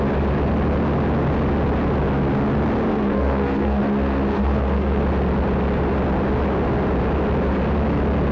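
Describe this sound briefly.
Small quadcopter's electric motors and propellers, heard from a camera on the craft: a quiet whine spinning up.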